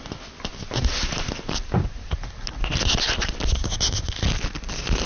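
Handling noise of a clip-on lavalier microphone being taken off: rustling and scraping of the mic against clothing, with many sharp clicks and knocks.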